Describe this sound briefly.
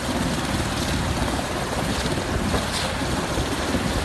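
Merlin Mk4 helicopter hovering close by and moving in over a ship's flight deck: the steady, loud sound of its rotor and turboshaft engines.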